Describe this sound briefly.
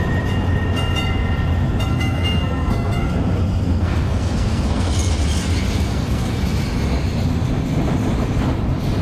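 Tram No. 47, a 1906 double-decker, gives a steady low rumble as its wheels run along the rails.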